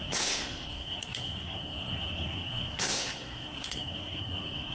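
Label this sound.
air pistol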